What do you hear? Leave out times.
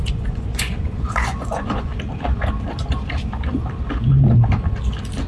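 Close-miked eating of raw marinated shrimp: shells cracking and being peeled, the meat and marinade sucked from the shell, and chewing.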